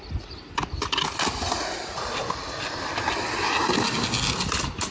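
Skateboard on concrete: the board is dropped with a few clacks, the wheels roll as it is pushed along, then the tail pops and the board clatters onto the concrete twice in a failed flip attempt. The board is fitted with cheap counterfeit trucks, one of them bent, which makes it ride heavy.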